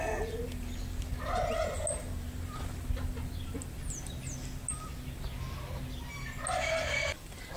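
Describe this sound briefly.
Chickens clucking and calling, with small birds chirping now and then.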